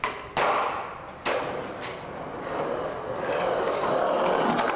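Skateboard on concrete: three sharp clacks of the board striking the ground in the first second and a half, then the wheels rolling steadily.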